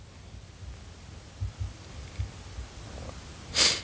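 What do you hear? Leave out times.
Mostly quiet room tone with a few soft low thumps.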